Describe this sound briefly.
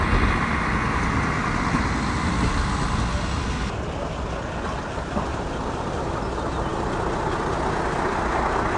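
Diesel railcars at a station.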